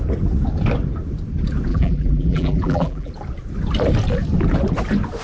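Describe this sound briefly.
Wind rumbling on the microphone aboard a small aluminium boat, with water slapping and knocking against the hull in short irregular knocks.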